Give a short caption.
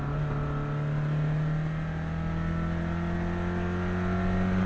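Rally car engine heard from inside the cabin, accelerating hard through the gears: its pitch climbs steadily in each gear and drops sharply at each of several upshifts.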